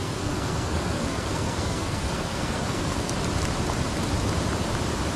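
Steady rush of running water from the irrigation ditch, an even, unbroken noise with a few faint ticks in the middle.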